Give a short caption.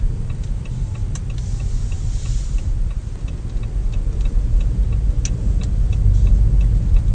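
Inside the cabin of a moving Jeep Compass 1.5 e-Hybrid: a steady low road and drivetrain rumble.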